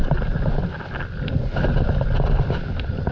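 Water splashing and sloshing at the nose of a stand-up paddleboard moving through calm sea, with wind rumbling on the microphone.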